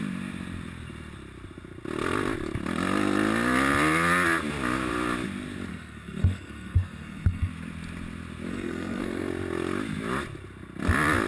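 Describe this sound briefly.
Honda CRF250 dirt bike's single-cylinder four-stroke engine revving up and down over and over as it is ridden around a motocross track.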